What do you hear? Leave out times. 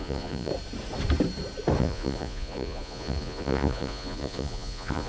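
Wind and water noise around a small drifting fishing boat, with irregular knocks and clatter on the fibreglass deck as a netted red snapper and the landing net are handled.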